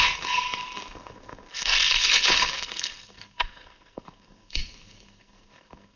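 Handling sounds from a handbag: a sharp click, a short rustle, then two more sharp clicks as the clasp is worked.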